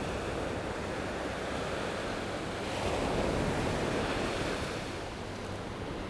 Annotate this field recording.
Sound waves, Please turn up the volume, Binaural recordings, Zoom H4n+ Soundman OKM II + Rode NT4